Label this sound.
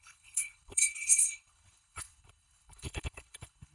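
clinking objects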